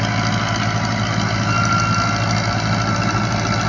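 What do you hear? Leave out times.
Diesel farm tractor engine running steadily, growing louder as the tractor comes close.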